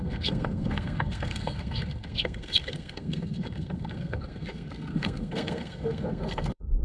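Sparrows and tits feeding on a plywood feeder tray: a busy patter of small clicks and taps as they peck seeds and hop on the wood, with a few short chirps. Near the end it cuts off abruptly to a louder, muffled deep rumble.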